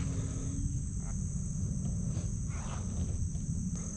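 Insects droning steadily in two high, unchanging tones, over a continuous low rumble on the microphone and a few soft swishes of footsteps brushing through grass.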